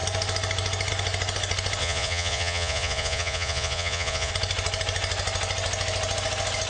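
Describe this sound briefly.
BMW R100RS air-cooled boxer twin idling steadily while its carburettors are adjusted and balanced on a vacuum gauge.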